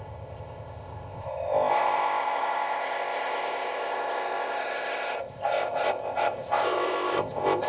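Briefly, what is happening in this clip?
A freight A class diesel-electric locomotive with an EMD V12 turbo engine approaches.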